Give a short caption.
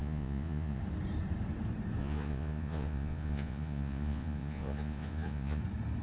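Steady low road and engine rumble inside a moving car's cabin.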